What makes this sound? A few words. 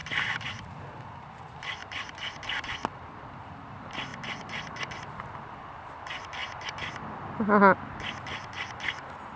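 footsteps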